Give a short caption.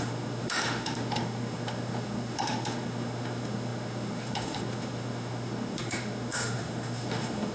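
Irregular light metallic clicks and taps of a 4 mm Allen wrench turning the two screws of a metal water bottle cage on a bike frame, over a steady low hum.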